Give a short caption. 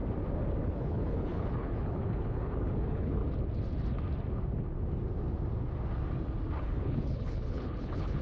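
Steady wind noise on the microphone of a skier's camera moving downhill at speed.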